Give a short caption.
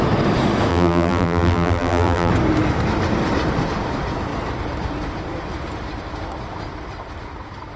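Passenger coaches of a train rolling past at close range, wheels running on the rails.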